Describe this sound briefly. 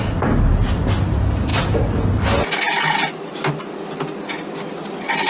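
Handsaw cutting through a softwood pallet board: a few halting starting strokes.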